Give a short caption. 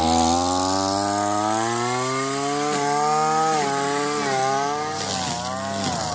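Shindaiwa two-stroke string trimmer with a Speed Feed head cutting weeds.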